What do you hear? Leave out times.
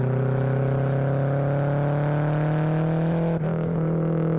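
Exhaust of a turbocharged K20 four-cylinder in an Acura RSX Type S, heard right at the tailpipe while driving: a loud, steady exhaust note.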